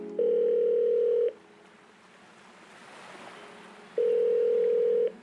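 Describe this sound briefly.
Telephone line tones.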